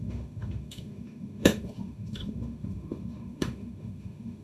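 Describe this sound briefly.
A person eating, chewing food close to the microphone.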